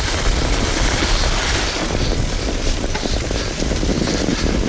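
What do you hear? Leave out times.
Steady wind rush on a chest-mounted action camera's microphone as a mountain bike rolls fast over a snow-covered track, with the tyres' noise on the snow underneath.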